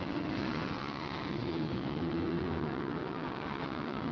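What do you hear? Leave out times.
Race car engines running at speed around the track.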